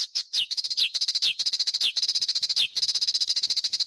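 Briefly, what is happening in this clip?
Marsh warbler singing.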